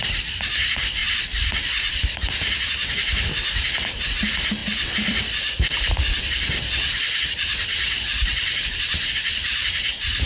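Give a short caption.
A nature-sounds background track: a steady high-pitched chorus with animal sounds and scattered faint low knocks.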